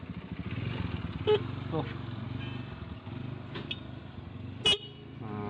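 A steady motor hum with several sharp clicks, the loudest just before the end, followed by a short pitched hum.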